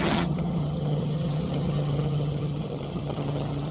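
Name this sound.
creek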